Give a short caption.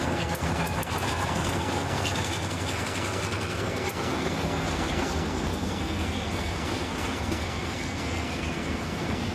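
Horn of an Elgin Joliet & Eastern SD38-2 diesel locomotive sounding the grade-crossing signal.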